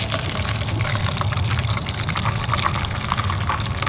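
Hot coffee poured in a steady stream from a Jetboil cup into a titanium mug pot, splashing and trickling into the liquid already in the pot. The grounds have been settled with cold water, so the stream runs clear of grinds.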